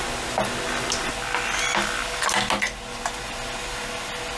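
A handful of sharp clicks and light taps, the loudest a close pair about two and a half seconds in, as sesame oil is poured into an earthenware pot.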